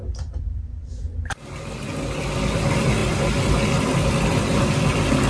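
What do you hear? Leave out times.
A few light knocks.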